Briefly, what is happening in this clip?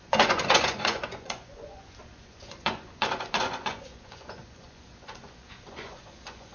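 Raw chicken strips going into hot butter in a frying pan.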